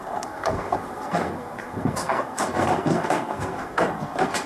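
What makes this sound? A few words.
footsteps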